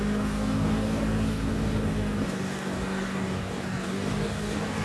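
Snowmobile engine running steadily as the machine rides over snow. About halfway through the deepest rumble drops away and its note steps slightly lower.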